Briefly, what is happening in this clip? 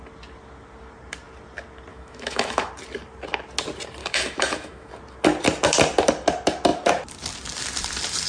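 A clear plastic salad container and its compartment tray being opened and handled.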